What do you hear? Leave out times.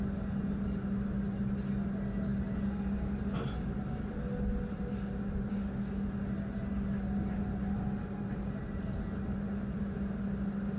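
Inside a passenger train carriage as it rolls slowly into a station: a low rumble from the running gear under a steady low-pitched hum.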